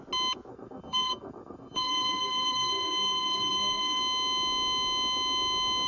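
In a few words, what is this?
heart monitor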